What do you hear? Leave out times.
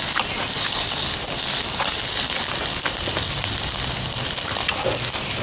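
Beef sizzling on a charcoal grill: a steady hiss with many small pops and crackles.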